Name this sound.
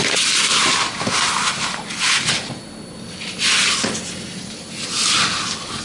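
crinkling material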